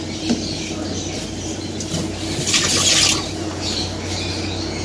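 Pot of pork bone broth bubbling at a boil while a metal ladle skims the scum off its surface, with a brief splash of liquid from the ladle about three seconds in. A steady low hum runs underneath.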